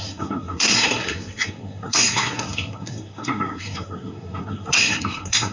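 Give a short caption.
Spatula stirring a thin curry in a kadhai: irregular scrapes and knocks against the pan with liquid sloshing.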